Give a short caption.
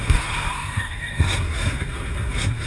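Wind rushing over the camera microphone of a skydiver flying under an open parachute. It is louder and buffeting.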